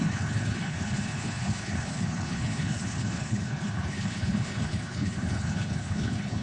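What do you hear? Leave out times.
Steady din of a large football stadium crowd, an unbroken low roar without distinct chants or claps.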